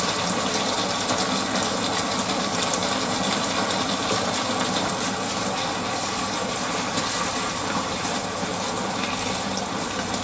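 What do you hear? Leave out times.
Sliced pork and onions sizzling in ginger sauce in a frying pan as they are stirred with chopsticks: a steady frying hiss with faint small crackles.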